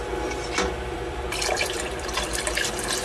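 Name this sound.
liquid pouring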